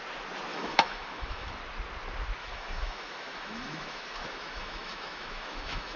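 Steady rushing noise with a single sharp click about a second in and some low rumbling just after it.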